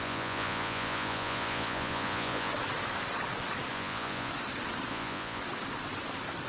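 Water in an icy mountain stream rushing steadily, an even, unbroken rush.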